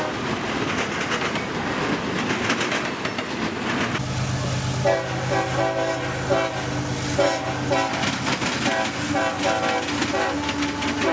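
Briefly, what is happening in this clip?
Nathan K5HL five-chime air horns on passing GE freight locomotives sounding a series of chord blasts, some long and some short. Underneath, the diesel engines rumble and the wheels clatter over the rails.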